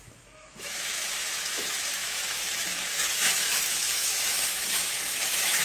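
Potato strips and mushrooms sizzling in hot oil in a pan, stirred with a spatula. The sizzle starts suddenly about half a second in and stays loud and steady, with light scrapes of the spatula against the pan.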